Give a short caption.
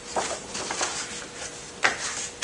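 Paper pages of a paperback picture book rustling and flipping as they are leafed through, a string of soft, irregular rustles and taps over a faint steady hum.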